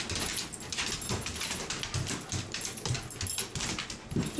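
Several dogs scrambling on a hardwood floor: fast, irregular clicking and scratching of claws on the wood, with a few dull thumps of paws.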